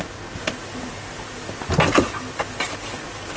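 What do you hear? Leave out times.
Scattered small clicks, taps and rustles in and around a wire kitten pen.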